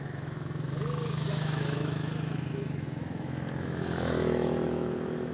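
A motorcycle engine running as it goes by on the road, getting louder about four seconds in and then easing off.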